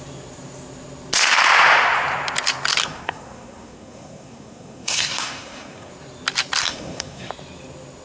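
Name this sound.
rifle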